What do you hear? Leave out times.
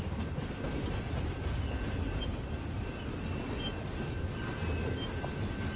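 Double-stack container well cars of a long freight train rolling past: a steady rumble and clatter of steel wheels on the rails, with a thin, steady high-pitched squeal running through it.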